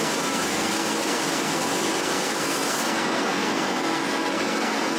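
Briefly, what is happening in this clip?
CNC gantry plasma cutter's torch cutting thick steel plate: a loud, steady hiss of the arc and air jet.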